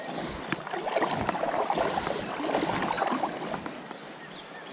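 Water sloshing and splashing around a wader's legs in a shallow river, with small irregular splashes. Louder through the first three seconds or so, then dying down.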